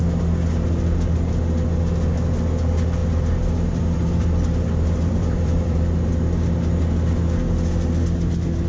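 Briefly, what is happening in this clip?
New Holland grape harvester running steadily as it works along a vine row, heard from inside the cab: a constant heavy engine and machinery drone with a strong low hum and a few steady tones above it.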